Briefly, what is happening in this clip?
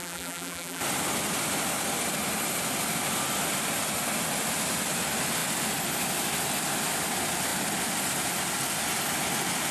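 Claas Lexion 7500 Terra Trac combine harvester running under load while threshing soybeans: a steady dense mix of engine and threshing machinery noise.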